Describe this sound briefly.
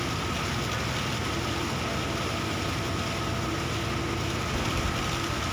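An engine running steadily, a constant drone with a held hum.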